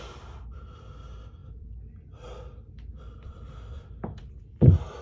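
A man breathing hard after push-ups, with about four heavy breaths in and out, then a sharp knock and a louder, deeper thump near the end.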